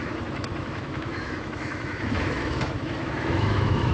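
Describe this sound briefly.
A motorcycle engine running while riding along a city street.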